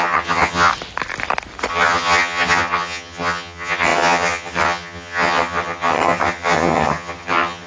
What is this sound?
Soundscapes > Nature
Footsteps in snow/ice - Takayama - Japan
Recording of footsteps at Sakurayama Hachimangu Shrine in Takayama, Japan. 16/1/25
snow, ice, nature